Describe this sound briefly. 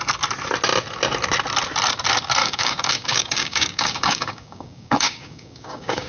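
Small Phillips screwdriver working a tiny screw out of the Dell XPS 13 9350's aluminium bottom cover under the service-tag flap.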